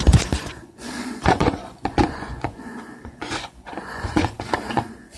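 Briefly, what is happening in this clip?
A toy's card-and-plastic blister package being handled and turned over: irregular clicks, knocks and scrapes of plastic and card, about half a dozen sharp knocks spread through.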